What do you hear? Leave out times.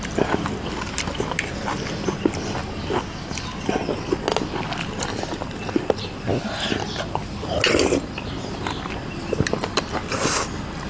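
A person eating frog aom curry: chewing and biting, with scattered short sharp clicks.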